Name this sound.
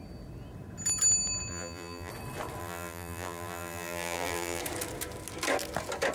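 bicycle bell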